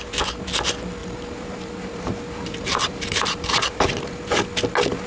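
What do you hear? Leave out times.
A small kitchen knife chopping apple into cubes on a wooden cutting board: irregular runs of sharp taps and knocks as the blade cuts through and hits the board, over a faint steady hum.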